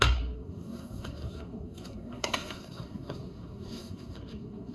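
Handling of a Glock pistol seated in a polymer MCK conversion-kit chassis, checked empty because its trigger won't release. A single sharp knock comes just after the start, then a few faint clicks about two and a half seconds in, over a faint steady hum.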